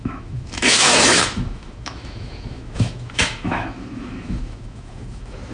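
A piece of scrap fabric ripped by hand: one short, loud tearing rip about a second in, followed by a couple of faint light clicks and rustles.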